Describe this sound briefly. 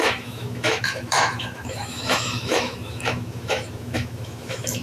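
Close-up chewing and crunching of crispy fried chicken-skin chicharon.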